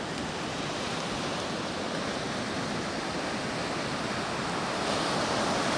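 Ocean surf breaking and rushing up a beach as a steady wash of noise, mixed with wind on the microphone.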